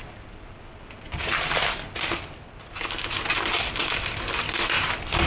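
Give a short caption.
A plastic bubble-wrap sleeve crinkling and rustling as it is handled and cut open with scissors.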